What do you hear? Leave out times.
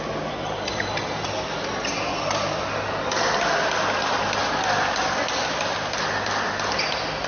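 Busy indoor badminton hall: many overlapping voices chatter across the hall, punctuated by frequent sharp clicks of rackets hitting shuttlecocks and shoes on the court floor, over a steady low hum.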